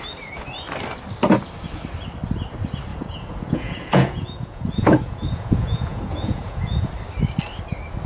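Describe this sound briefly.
Several sharp wooden knocks and clatters from hand tools being worked and handled on a wooden workbench.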